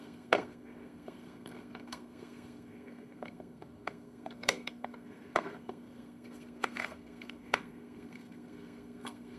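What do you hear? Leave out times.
Irregular sharp metallic clicks of 5.45x39 cartridges being pressed one at a time into a rifle magazine, in uneven clusters with pauses between them.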